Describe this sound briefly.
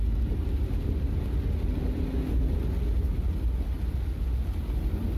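Steady low rumble of a car driving on a wet road, its engine and tyres heard from inside the cabin.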